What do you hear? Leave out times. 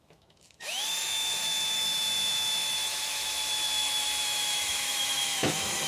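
Cordless drill with a step drill bit making a starter hole in sheet metal. A few light clicks.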